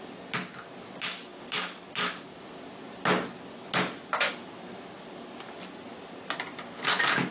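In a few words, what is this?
hammer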